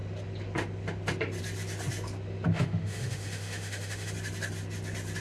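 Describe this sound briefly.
Light rubbing, scraping and small taps of a tool brushing and working on a laptop motherboard, in short bursts, over a steady low electrical hum.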